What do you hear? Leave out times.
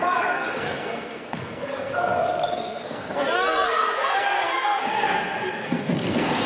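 A basketball bouncing on a hardwood gym floor during play, with voices calling out over it, echoing in a large gym.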